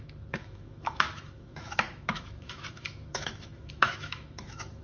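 Metal spoon stirring a thick yogurt mixture in a stainless steel kadai, clinking and scraping against the pan in irregular strokes, several a second.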